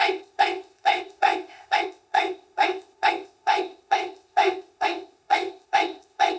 Sound effects > Human sounds and actions
Alien - Cheer 10 Ay
Alien / Weird / Other worldly or fake-culture like applauses. I should have stuck to one kind of either bops or chicks or "ayayayay" rather than making multiple different kinds, the result would have been more convincing. Also only 13 different takes is a little cheesy. I find those applause type things need around 20-30. A series of me recording multiple takes in a medium sized bedroom to fake a crowd. Clapping/talking and more original applause types, at different positions in the room. Recorded with a Rode NT5 XY pair (next to the wall) and a Tascam FR-AV2. Kind of cringe by itself and unprocessed. But with multiple takes mixed it can fake a crowd. You will find most of the takes in the pack.
original, solo-crowd, person, experimental, individual, NT5, XY, weird, applause, single, Alien, alternate, Tascam, indoor, Rode, FR-AV2